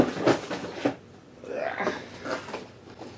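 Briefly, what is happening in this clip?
Boxed action figures being moved and set aside by hand.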